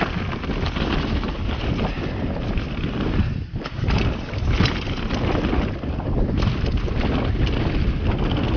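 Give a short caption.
Mountain bike riding down a dirt forest trail: a continuous rush of wind on the microphone and tyre rumble, broken by frequent knocks and rattles as the bike goes over bumps.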